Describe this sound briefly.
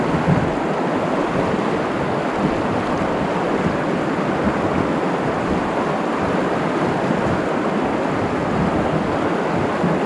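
Steady rush of river current through a shallow riffle, with wind buffeting the microphone.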